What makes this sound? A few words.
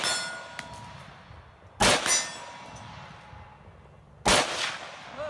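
rifle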